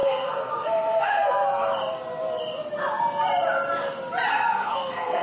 2017-02-08 Dumaguete 1115pm
Recorded with an iPhone in Dumaguete, Philippines. Evening ambiance in the suburbs, particularly of dogs.